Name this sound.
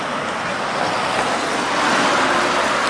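car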